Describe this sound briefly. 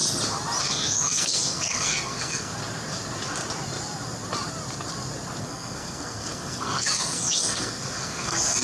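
High-pitched animal chirps and squeals in quick sweeping notes, in two bouts.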